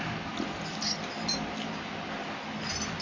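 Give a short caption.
Fingers scraping leftover curry off a stainless steel plate.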